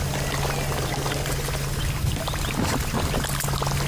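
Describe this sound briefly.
Water lapping and trickling against an aluminium boat hull, with scattered light ticks and a steady low hum underneath.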